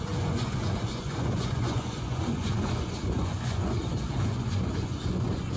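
Tractor-drawn small square baler at work, its pickup and baling mechanism running steadily over the low drone of the tractor driving it through the PTO shaft, with faint clacks repeating throughout.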